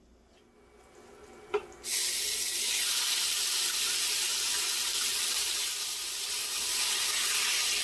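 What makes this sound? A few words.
frying meat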